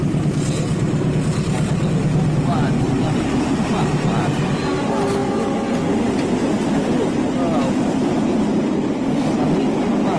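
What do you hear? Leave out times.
Battery-powered toy trains running on plastic track: a loud, steady whirring rattle of small motors and wheels, with clatter from toys being handled.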